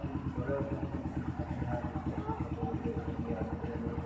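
A man's voice reciting a prayer into a microphone, over the steady low throb of an engine running at idle.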